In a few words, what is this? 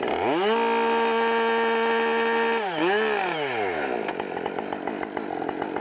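chainsaw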